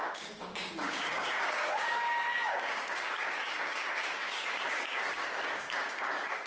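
Audience applauding; the clapping starts suddenly about half a second in and stops near the end, with one short high cheer about one and a half seconds in.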